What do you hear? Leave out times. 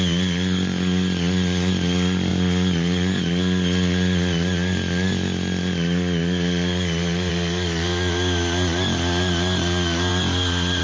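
Small 78.5 cc petrol engine of a CY80 walk-behind power tiller running steadily under load as its rotary tilling blades churn soil and weeds; the engine note wavers slightly as the load changes.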